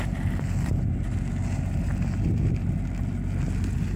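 Wind rumbling on the microphone of a camera carried on a moving bicycle, with a faint steady low hum underneath.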